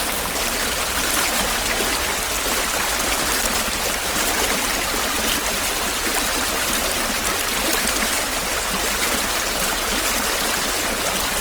Wuhletal, Biesdorf, Berlin - river Wuhle murmuring water flow
Berlin, Wuhletal, river Wuhle murmuring on various levels and frequencies
(SD702, DPA4060)
Berlin, Germany, 16 April